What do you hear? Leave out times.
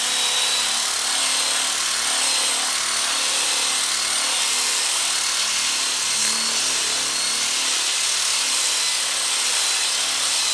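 Electric drill spinning a rotary sanding pad against wood: a steady motor whine over a continuous rasping sanding hiss.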